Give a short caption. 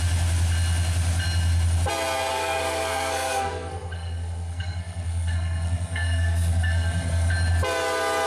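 Horn of the lead locomotive, an EMD SD70M-2, sounding the grade-crossing signal.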